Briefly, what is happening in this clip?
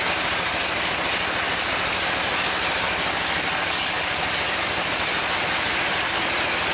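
Sawmill saw and its engine running steadily as a mahogany log is fed through by hand. A constant loud machine drone with a steady hum underneath, unchanged throughout.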